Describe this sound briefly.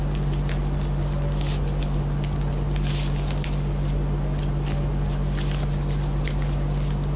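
Sheet of paper being handled and folded for origami: short scattered rustles and crisp crackles, busiest in the first two-thirds, over a steady low hum.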